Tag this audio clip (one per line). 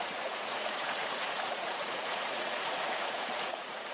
Pools
Waterfall